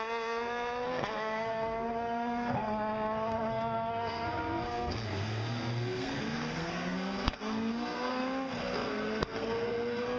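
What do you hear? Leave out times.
Rally car engine accelerating hard up through the gears.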